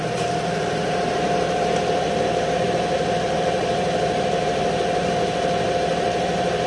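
Treadmill DC motor spinning the lap grinder's 100-pound, 24-inch steel disc at top speed, about 1130 RPM. It makes a steady running hum with a constant whine and turns smoothly.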